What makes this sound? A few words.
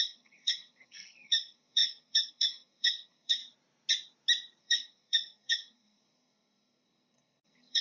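prairie dog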